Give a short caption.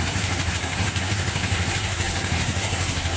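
Sawmill band saw running steadily with a low hum while its blade rips lengthwise through a teak log, cutting it into a slab.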